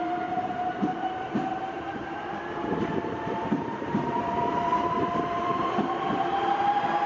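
Newag Impuls 2 electric multiple unit pulling away: its traction drive whines in several tones that rise steadily in pitch as it gathers speed. The wheels click irregularly over the rails underneath.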